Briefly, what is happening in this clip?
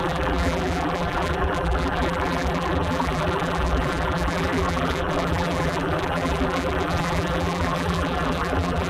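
Rushing river water running over gravel bars, a steady wash of noise.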